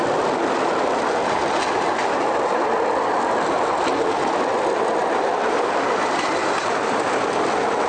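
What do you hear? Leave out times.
Cambodian bamboo train (norry) running along the rails: a steady rumble from its small petrol engine and iron wheels, with occasional clacks as the wheels cross the rail joints.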